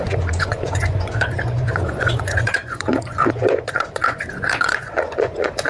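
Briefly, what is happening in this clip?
Close-miked chewing of soaked clay pot pieces.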